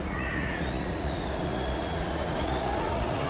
Rue Paul Eluard, Saint-Denis, France - Outside Theatre Gerard Philipe
This recording is one of a series of recording, mapping the changing soundscape around St Denis (Recorded with the on-board microphones of a Tascam DR-40).